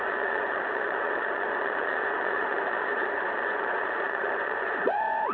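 Drake R-4B ham radio receiver on the 20 m band playing a steady hiss of atmospheric static while its tuning knob is turned. Near the end a whistling tone slides down and then up in pitch as the tuning crosses a signal.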